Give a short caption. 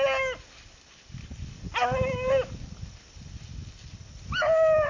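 Beagle baying on a rabbit's trail.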